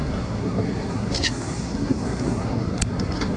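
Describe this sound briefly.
A fishing kayak under way: a steady, even hum from its drive with water washing along the hull, and a few scattered light clicks and knocks.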